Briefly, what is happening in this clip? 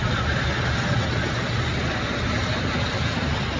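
Large sawmill band saw running with a steady hum, its blade sawing lengthwise through a log as it is fed through.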